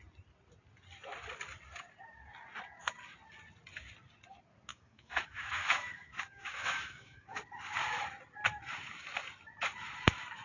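Small fire of cut grass and brush crackling with scattered sharp pops, and dry vegetation rustling in swells as it is stirred with a bamboo pole.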